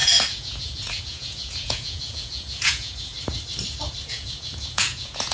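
Cat crunching dry kibble from a plate: scattered short, crisp crunches and clicks, the loudest just after the start and about five seconds in.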